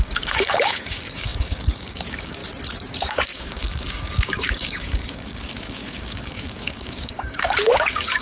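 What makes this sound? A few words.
running water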